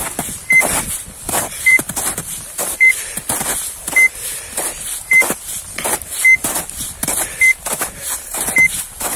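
Arva Evo 5 avalanche transceiver in search mode giving short, high beeps about once a second, each beep a sign that it is picking up the buried beacon's signal as the distance closes. Louder crunching footsteps in snow fall between the beeps.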